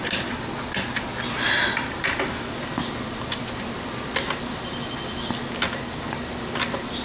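Computer keyboard keys tapped one at a time: a scattered, irregular series of light clicks, with two sharper ones about half a second and half a second in.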